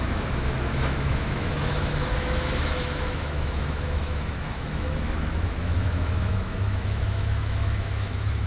Sec., Tailin Rd., Taishan Dist. - Traffic sound
bird sound, Traffic sound